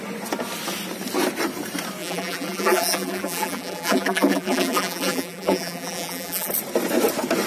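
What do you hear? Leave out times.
Scattered light knocks, clicks and rubbing as a ribbed rubber fan belt is worked by hand over the engine pulleys of a JCB 3DX backhoe loader.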